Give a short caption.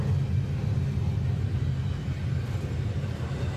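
Double-stack intermodal container cars of a freight train rolling past: a steady, heavy rumble of steel wheels on rail, with the clickety-clack of wheels passing over rail joints.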